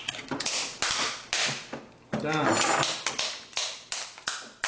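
Cooked stone crab claws being cracked by striking them with a knife: a run of sharp cracks, roughly two a second, with a brief bit of voice about halfway through.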